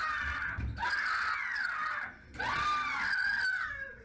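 A man screaming in fright: three long, high screams, one after another.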